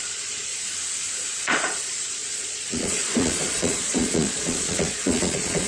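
Spiced vegetables sizzling with a steady hiss in a kadai, with a single tap about a second in; from about the middle, a spatula stirs and scrapes them in quick strokes, several a second, for about three seconds.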